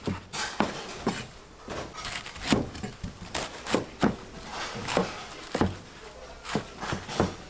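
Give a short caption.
Wet napa cabbage being handled and tossed by hand in a stainless steel sink: irregular crisp crunches and rustles of the leaves.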